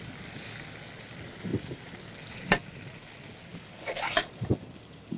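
Sujuk sausage frying in a pan with a soft, steady sizzle that fades down about halfway through. Over it come a few sharp clicks and a ringing clink of metal tongs and a spoon against the pan and bowls.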